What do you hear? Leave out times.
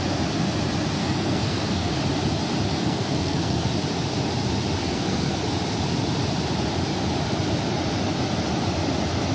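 Kern River floodwater, swollen by storm runoff, rushing over a low concrete weir and churning into whitewater: a loud, steady rush of water.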